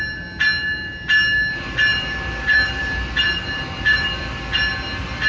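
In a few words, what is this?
train bell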